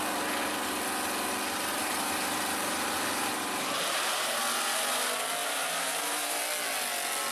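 Two drag-racing muscle cars' engines held at steady revs on the start line, then launching about three and a half seconds in, the engine note rising as they accelerate away down the strip.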